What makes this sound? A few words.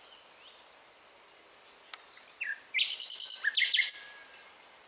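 nightingale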